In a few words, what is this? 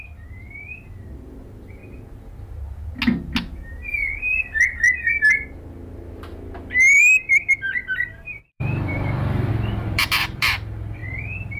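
songbird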